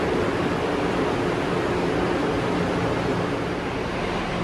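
Steady rushing ventilation and air-conditioning noise with a low hum beside a standing electric high-speed train.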